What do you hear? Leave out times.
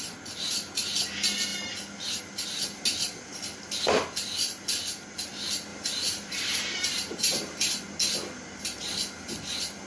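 Kitchen work at a sink: rapid light clicking and knocking of utensils on a chopping board.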